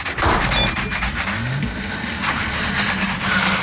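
A single sharp knock about half a second in, followed by a brief faint high ring, then a low steady hum.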